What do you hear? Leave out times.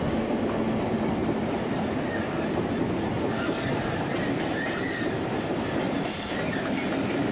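EWS Class 66 diesel locomotive passing with its train: engine running and wheels clattering over the track.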